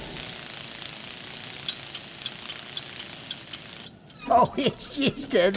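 A faint steady hiss with a few tiny ticks for about four seconds. About four seconds in, a voice starts, making a few drawn-out vocal sounds.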